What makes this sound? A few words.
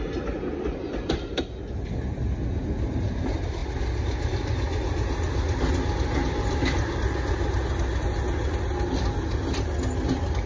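diesel train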